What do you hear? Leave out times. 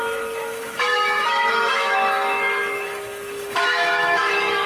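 A ring of five church bells tuned in E-flat major, mostly cast by Pruneri of Grosio, swung full-circle on their wheels and struck one after another in traditional scale patterns. Each stroke rings on and overlaps the next.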